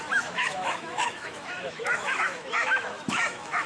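Dog barking and yipping in quick succession, short high calls one after another, with one sharp knock a little after three seconds in.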